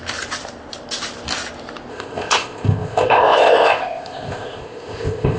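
Light metallic clattering and knocks, as of metal parts and tools being handled and bumped. There is a short scraping rush a little past halfway and a sharp knock near the end.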